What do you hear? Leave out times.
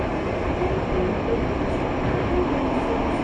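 Kobe Municipal Subway 6000-series train running through a tunnel, heard from inside the car: a steady rolling rumble of wheels on rail.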